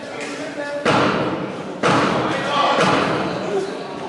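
Boxing blows landing: three heavy thuds about a second apart, each with a loud burst of noise that rings out in the large hall, over background voices.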